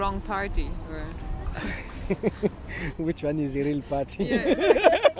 Albert Park, Durban, South Africa - I was a journalist in my country...
A gathering of makeshift shelters in a public park in the city of Durban, South Africa. A group of Congolese have been living here under plastic cover since June. Pots over open wood fires, washing on lines between the trees, many children are running around the huts. What happened? What made the group settle here under precarious conditions? What happens to the children when it's raining…? Gideon, a local passer-bye talks to Delphine, one of the group who is now living at Albert Park. Delphine responds with questions and songs and tells their story....
12 October 2008, 14:16